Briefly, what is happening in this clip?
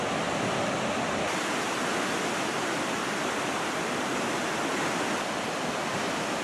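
Floodwater rushing through open dam spillway gates and down the channel below, from a reservoir overflowing after heavy rain: a loud, steady rush of water.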